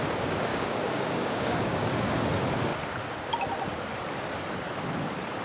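Shallow river water flowing over stones, a steady even rush of water.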